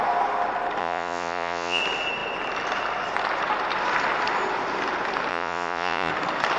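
Hockey skates scraping and carving the ice, with scattered sharp clacks of sticks and pucks, echoing in a large indoor rink. A louder burst at the very start fades over about a second, and a thin high tone sounds briefly about two seconds in.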